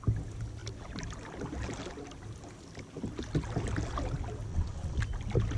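Kayak being paddled: paddle blades dipping and splashing and water dripping off them, with a low rumble of wind on the microphone.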